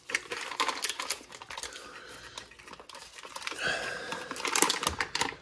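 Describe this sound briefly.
Plastic ration drink pouch being shaken to mix powdered drink with water.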